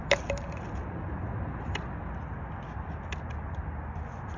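A clear plastic package handled and cracked: one sharp crack under half a second in, a few light clicks, and a quick cluster of clicks near the end, over a steady low background rumble.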